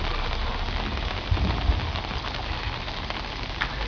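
Steady hiss of water with a low rumble underneath, and a faint click near the end.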